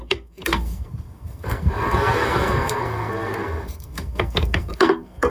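Simpson Lawrence Horizon 1500 anchor windlass worked by hand with its lever, 8mm galvanized chain feeding over the gypsy. A few sharp clicks and knocks, then a couple of seconds of steady grinding, then more clicks near the end. The chain is biting well in the gypsy.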